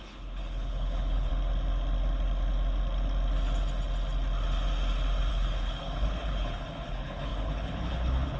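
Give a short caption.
1976 International Harvester 986 tractor's six-cylinder diesel running steadily under load, pulling a round baler.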